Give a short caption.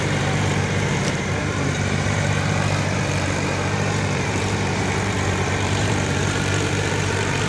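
Tractor diesel engines, including a Mahindra 265 DI's three-cylinder diesel, running hard under load while one tractor pulls the other out of deep mud.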